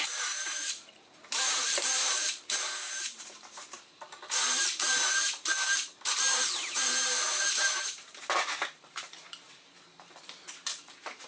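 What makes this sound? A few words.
drill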